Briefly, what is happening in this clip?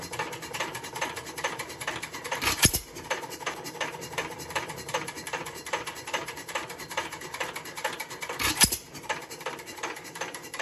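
Alamo 3 1/2 HP hit-and-miss engine running.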